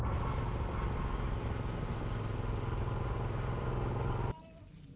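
A motorbike running while it is ridden, its engine under steady rushing wind noise over the microphone. The sound cuts off abruptly about four and a half seconds in.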